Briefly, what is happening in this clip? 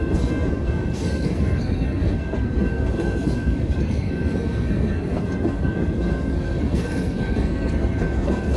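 A train rolling past at close range: a steady, loud rumble of railcars and steel wheels on the rail, with some clickety-clack and a thin steady whine over it.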